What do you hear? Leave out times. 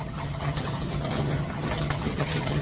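Hooves of a harnessed team of work horses stepping at a walk on a forest track, a continual run of knocking footfalls.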